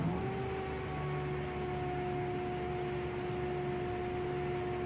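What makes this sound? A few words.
crane engine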